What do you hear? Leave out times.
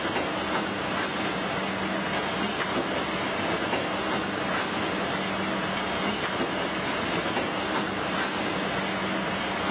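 Steady machinery noise of a shoe factory floor: an even hiss with a low hum and scattered light ticks, unchanging throughout.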